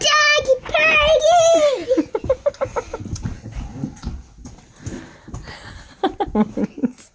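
A young child's high-pitched, wavering squeals and giggles in the first two seconds, followed by scattered light knocks and shuffling, with a few short vocal bits near the end.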